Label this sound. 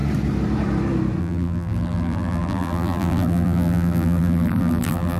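car engine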